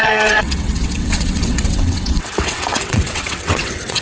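A young calf's short bleating bawl at the very start, cut off within about half a second. Then a few soft, sharp steps squelching and clicking in wet mud as the cow and calf walk off.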